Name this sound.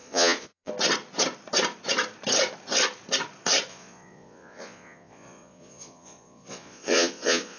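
spoon scraping pan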